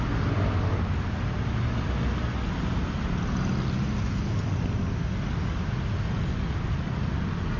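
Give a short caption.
Heavy street traffic: jeepneys, cars and motorcycles driving past close by, a steady low engine rumble.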